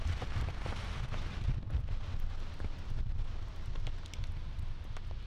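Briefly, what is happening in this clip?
Rain falling on the tent's rainfly and the wet ground, many separate drop taps over a steady hiss, with a constant low rumble on the microphone.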